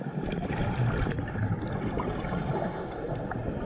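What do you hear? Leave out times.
Muffled underwater noise recorded by a camera in its housing on a scuba dive: a steady watery rush with divers' exhaled regulator bubbles.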